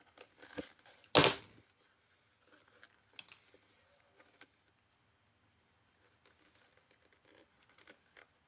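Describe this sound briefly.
Hand saddle stitching of a leather holster: thread drawn through the stitch holes of the toe plug and the leather handled, heard as scattered short rasps and rustles.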